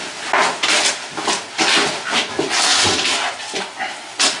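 Handling noise: a few sharp clicks and knocks, the loudest about half a second in, with a soft rush of noise around three seconds.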